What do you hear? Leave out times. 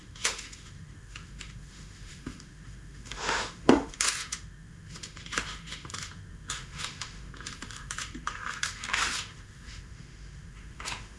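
Kitchen handling sounds as butter is taken for the pan: a paper wrapper crinkling and tearing.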